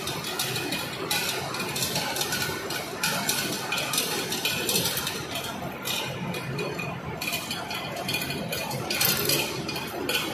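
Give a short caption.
Irregular metal-on-metal clinking and rattling from a crane-hung field-pole coil, its steel fittings and chain being worked into place on a rotor.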